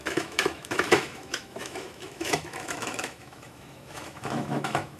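A small Bluetooth speaker's box and packaging being opened and handled by hand: irregular clicks, scrapes and rustles, with a short quieter lull a little past the middle.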